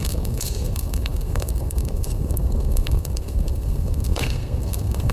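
Fireplace fire crackling: irregular sharp pops and snaps over a low steady rumble, with one louder pop about four seconds in.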